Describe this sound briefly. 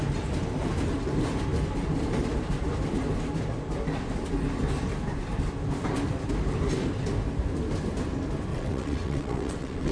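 Indian Railways ICF-type sleeper coaches rolling past close by, a steady heavy rumble of wheels and bogies with irregular clicks as the wheels cross rail joints.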